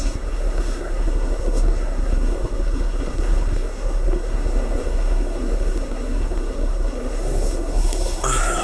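A brown tabby kitten gives one short meow near the end, over a steady low rumble.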